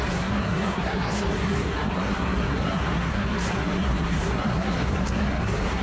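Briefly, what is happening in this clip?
Steady city traffic noise with a constant low hum running through it.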